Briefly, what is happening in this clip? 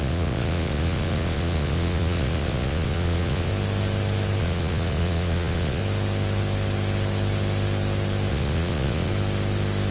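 Steady electrical mains hum, strongest low down with several fainter higher tones, over a constant background hiss. It does not change through the scene cuts, the sign of hum and hiss on the soundtrack of a silent archival film rather than of anything shown.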